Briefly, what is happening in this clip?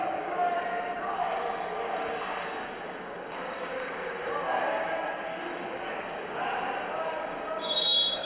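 Gymnasium ambience between volleyball rallies: a murmur of players and spectators talking in the large hall.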